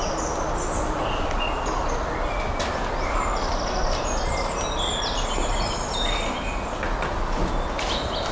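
Outdoor ambience: many small birds chirping and trilling over a steady background noise, with a few light clicks near the end.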